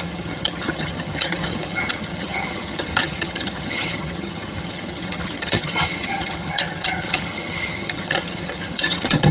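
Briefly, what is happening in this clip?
Scattered metallic clicks and clinks of a socket and extension working a head bolt loose from a 6.7 Cummins cylinder head.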